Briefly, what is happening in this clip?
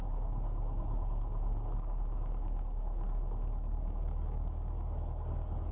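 Single-engine propeller engine of a Cessna Skyhawk 172 with a 180-horsepower conversion, running at low taxi power as a steady low drone heard from inside the cockpit.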